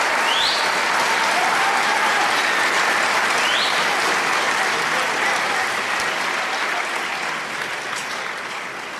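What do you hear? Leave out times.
A crowd applauding and cheering.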